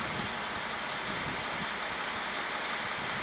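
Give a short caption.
KiHa 40 diesel railcar engine running at a station platform: a steady rumble that swells louder several times.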